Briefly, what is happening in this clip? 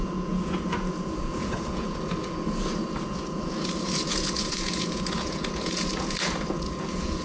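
Gloved hands handling a fork and slices of toast on china plates, faint scratchy rustling and small clicks over a steady low hum.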